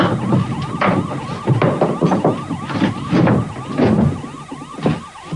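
Police car siren in a rapid yelp, rising and falling several times a second, with heavy thuds about once a second over it.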